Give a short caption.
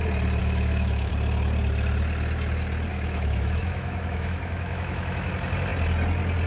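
Heavy diesel engine of an earthmoving machine running under work, its note shifting in pitch as the load changes.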